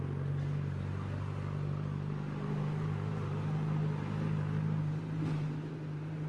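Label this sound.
engine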